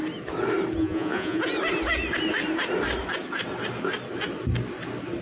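A man giggling in a quick run of short laughs, about six a second, that fade out. A soft knock follows near the end, as a plastic cup is set down on the wooden table.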